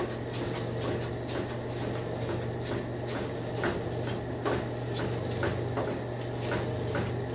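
Chef's knife slicing thin carrot slices into julienne on a plastic cutting board: an even run of knife taps, about two a second, over a low steady hum.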